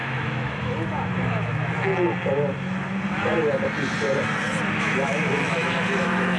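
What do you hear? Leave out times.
A pack of folkrace cars racing on the circuit, several engines revving up and down and shifting over one another.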